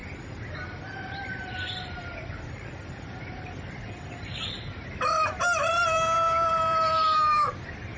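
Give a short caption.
A rooster crowing.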